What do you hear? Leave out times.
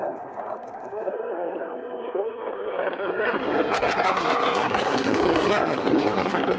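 Twin-engine F/A-18C Hornet fighter jet manoeuvring overhead: loud, rough jet-engine noise that swells and fades.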